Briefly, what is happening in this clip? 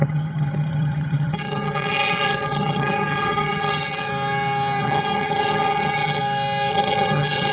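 Approaching locomotive, its low rumble growing steadily louder.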